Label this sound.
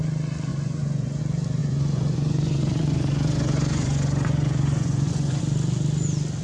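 engine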